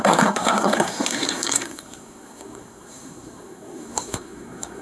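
Cardboard-and-plastic toy blister pack being handled and turned over: a quick run of clicks and rattles for about two seconds, then near silence with a few faint clicks.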